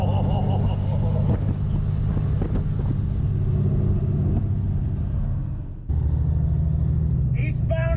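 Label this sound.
truck engine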